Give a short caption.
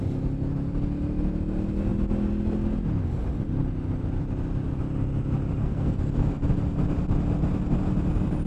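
Honda VFR800 Interceptor's V4 engine pulling through the gears.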